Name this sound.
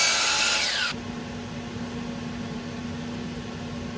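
miter saw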